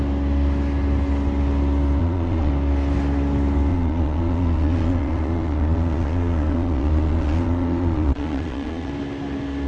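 A boat's motor running steadily under way, with a deep rumble and a steady engine hum. The rumble drops away suddenly near the end and the motor runs on more quietly.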